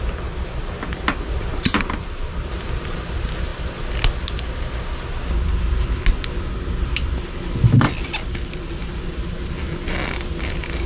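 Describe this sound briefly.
Wire strippers and crimping pliers at work on an electrical cord: scattered sharp clicks and snips, about a dozen, with handling noise between them.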